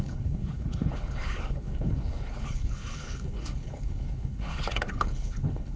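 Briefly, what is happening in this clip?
Small waves lapping and slapping irregularly against the hull of a small boat, over a steady low rumble.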